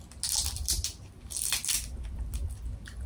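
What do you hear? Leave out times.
Cooked king crab leg shell crackling and the meat tearing as it is pulled apart by hand, close to the microphone, in several short clusters of sharp crackles.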